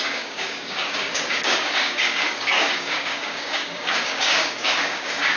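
Irregular rustling and scuffing strokes as a white-tailed deer fawn licks and nuzzles a kitten in wood-shavings bedding, with one sharp click a little under two seconds in.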